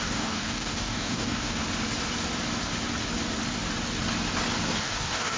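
Thunderstorm rain falling steadily, with a low steady hum under it that fades out about four and a half seconds in.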